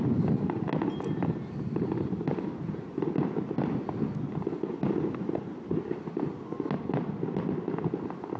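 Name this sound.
fireworks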